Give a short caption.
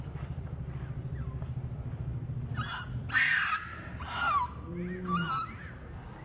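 A baby macaque crying in shrill, wavering squeals.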